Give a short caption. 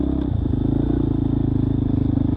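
Dirt bike engine running as the bike is ridden along a rough grassy trail.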